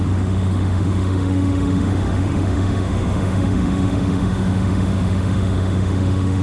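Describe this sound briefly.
Cessna Caravan's single Pratt & Whitney PT6A turboprop at takeoff power, heard from inside the cabin as a loud, steady drone with a low propeller hum, through the takeoff roll and liftoff.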